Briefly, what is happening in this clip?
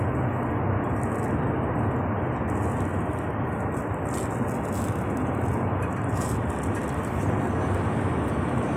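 Steady road and engine noise heard inside a car cabin while driving at highway speed, an even low rumble with no breaks.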